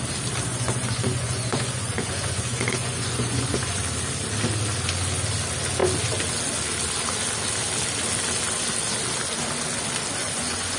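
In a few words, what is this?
simmering pot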